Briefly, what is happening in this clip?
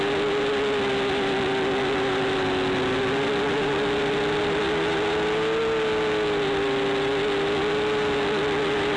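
Brushless motors and propellers of a 250-size FPV racing quadcopter, heard from its onboard camera: a loud, steady whine over a rushing noise.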